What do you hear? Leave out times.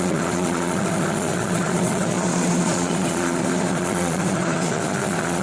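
Fishing boat's engine running steadily, a low even drone with several held tones.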